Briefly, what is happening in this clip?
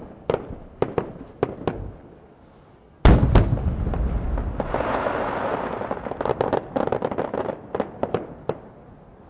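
Paired 12-inch (300 mm) senrin firework shells.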